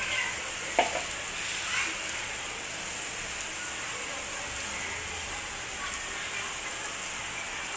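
Aloo paratha frying in butter on a flat tawa griddle, a steady sizzle as a metal spatula presses it down. Two short sharp clicks stand out, one about half a second in and one near the end.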